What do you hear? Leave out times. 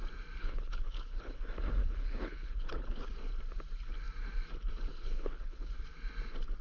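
Stand-up paddleboard paddle strokes in calm sea water.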